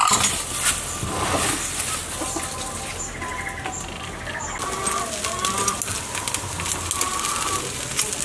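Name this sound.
frying food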